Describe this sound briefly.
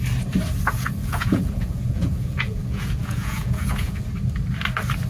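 Handling of a CD's paper booklet and plastic sleeve: pages turned and flipped and plastic crinkling, heard as scattered rustles and clicks over a steady low hum.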